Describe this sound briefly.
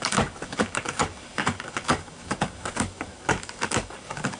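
Cat scratching a corrugated cardboard scratcher with its claws.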